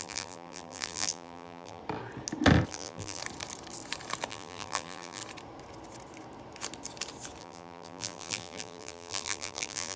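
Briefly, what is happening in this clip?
Foil wrapper of a trading-card pack crinkling and tearing as it is ripped open by hand, in a dense run of small crackles.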